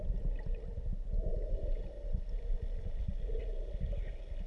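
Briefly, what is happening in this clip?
Underwater sound picked up through a submerged camera: muffled gurgling and sloshing of water over a low rumble, with many small irregular knocks and crackles and short runs of fast ticking.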